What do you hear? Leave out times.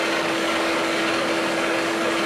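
Onboard sound inside the Ack Attack motorcycle streamliner at full speed: its twin turbocharged Suzuki Hayabusa engines running hard under a dense rush of wind noise, with one steady engine tone that holds its pitch.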